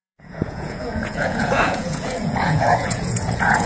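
A dog vocalizing, with people talking in the background.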